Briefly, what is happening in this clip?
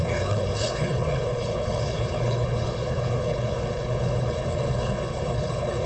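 Steady low hum of room background noise, with faint, indistinct voices now and then.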